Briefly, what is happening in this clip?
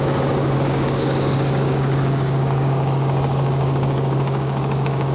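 Helicopter in flight heard from inside the cabin: a loud, steady low drone of rotor and engine.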